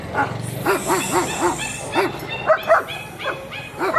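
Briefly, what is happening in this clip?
Shepherd dogs barking at each other.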